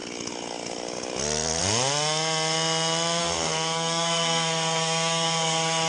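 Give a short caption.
Two-stroke chainsaw running at high revs while cutting through a felled fir log.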